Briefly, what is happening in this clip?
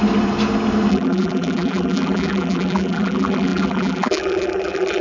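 Stepper motors of the Gregorian Scribulator, a steampunk date-writing machine, running with a steady hum.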